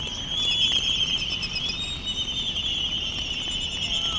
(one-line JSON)
{"title": "United States Minor Outlying Islands - Midway Atoll soundscape ...", "date": "2012-03-15 07:30:00", "description": "Midway Atoll soundscape ... Sand Island ... bird call from Laysan albatross ... white tern ... black noddy ... distant black-footed albatross and a cricket ... open lavaliers on mini tripod ... background noise and some wind blast ... one or two bonin petrels still leaving ...", "latitude": "28.22", "longitude": "-177.38", "altitude": "9", "timezone": "GMT+1"}